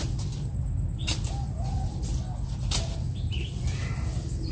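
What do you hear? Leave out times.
Leaves and branches rustling, with scattered small clicks and snaps and a few faint bird chirps.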